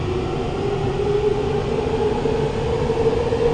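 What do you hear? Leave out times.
Siemens C651 metro train heard from inside a carriage.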